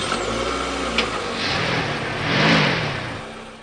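Car engine accelerating as the car drives off, swelling to its loudest a little before three seconds in and then fading away near the end.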